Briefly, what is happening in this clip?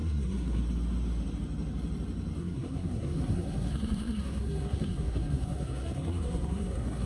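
Kawasaki STX-12F personal watercraft's four-cylinder four-stroke engine running, with low compression in one cylinder.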